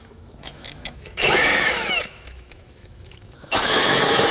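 A handheld power tool run in two bursts of about a second each, its motor speeding up and winding down, backing out the exhaust manifold fasteners.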